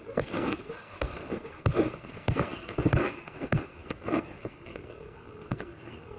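A series of sharp, short clicks and knocks, about one every two-thirds of a second, which stop about four seconds in. A faint steady hum follows.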